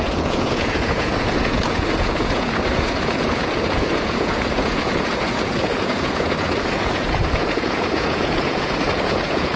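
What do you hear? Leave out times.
Steady splashing hiss of a water jet spraying from a pipe onto a pond's surface.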